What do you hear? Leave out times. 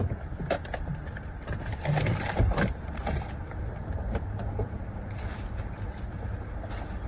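Low steady rumble of a running car heard from inside the cabin, with scattered knocks and handling sounds.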